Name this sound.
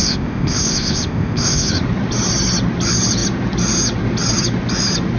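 woodpecker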